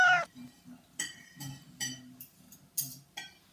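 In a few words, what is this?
cat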